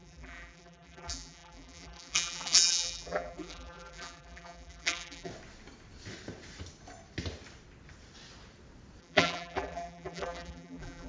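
Metal clinks and clanks as steel crucible tongs and the lid are handled at a cold, unlit propane melting furnace: a scatter of separate knocks, the loudest about two and a half seconds in with a brief metallic ring.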